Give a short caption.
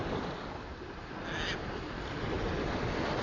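Small waves breaking and washing up a sandy beach.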